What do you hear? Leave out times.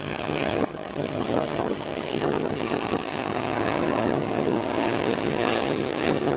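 Jet airliners on final approach passing low overhead.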